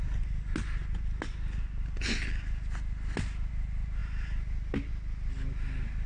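Several sharp hammer blows at uneven intervals, over a low steady rumble.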